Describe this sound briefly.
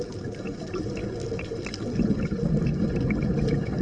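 Underwater sound through the housing of a diver's GoPro: a steady watery hiss.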